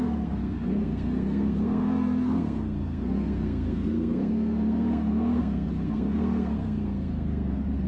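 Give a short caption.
ATV engine under way, its pitch rising and falling again and again with the throttle.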